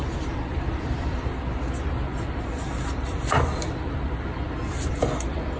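Chef's knife slicing a tomato on a wooden chopping board: one sharp knock of the blade on the board about halfway through, then a couple of fainter cuts near the end, over a steady low rumble.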